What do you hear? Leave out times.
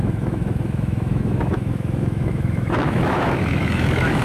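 Royal Enfield Classic 350's single-cylinder engine running steadily as the motorcycle cruises along the road, mixed with wind rush on the microphone.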